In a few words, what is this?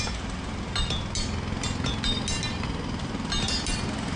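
clinks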